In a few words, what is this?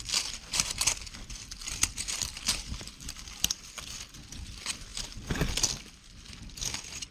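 dry leaves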